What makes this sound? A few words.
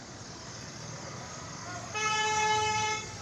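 vehicle horn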